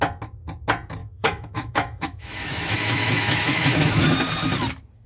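A round file rasping in a hole in a metal drawer-slide fitting, about four quick strokes a second, rounding off the edge of the hole. Then a power drill runs steadily for about two and a half seconds and winds down.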